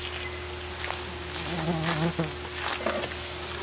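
A steady, even-pitched hum under a faint low voice in the background around the middle, with a few light clicks.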